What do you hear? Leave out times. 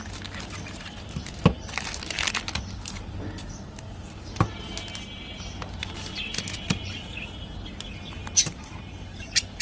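Plastic and foil chocolate-bar wrappers crinkling and rustling in the hands, with many sharp crackles as a wrapper is handled and torn open.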